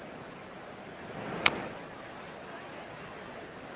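Steady ballpark crowd murmur, with one sharp smack of the pitched baseball arriving at the plate about one and a half seconds in.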